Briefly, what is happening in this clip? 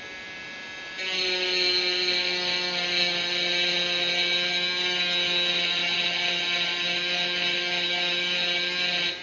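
Small corded electric engraving drill with a diamond tip grinding into a drinking glass: a high, buzzing whine that starts and stops in stretches.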